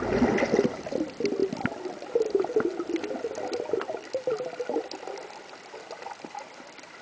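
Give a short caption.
Underwater water noise picked up by a camera carried through a reef cavern: irregular gurgling and bubbling, with scattered faint clicks.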